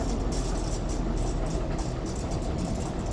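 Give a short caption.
MTR Light Rail train passing close by on its track.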